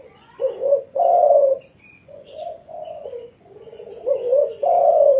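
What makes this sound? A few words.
dove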